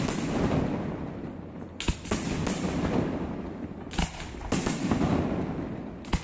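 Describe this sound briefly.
Maxima Fireworks aerial display.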